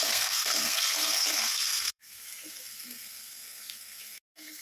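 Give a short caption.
Spice-coated strips frying in hot oil in a metal wok.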